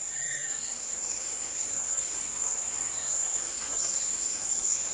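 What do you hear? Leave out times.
Crickets trilling in one continuous high, steady tone.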